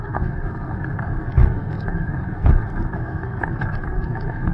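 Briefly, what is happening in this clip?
Steady muffled rumble of wind and tyre noise from a camera riding on a bicycle over wet pavement, with a few sharp knocks from bumps scattered through.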